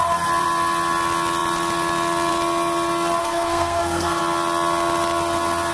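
CNC vertical machining centre's spindle and end mill cutting aluminium: a steady machining whine with several pitches held together over a hiss.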